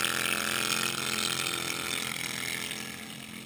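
Racing lawnmower engine running hard at steady revs as it passes close, then fading as it pulls away.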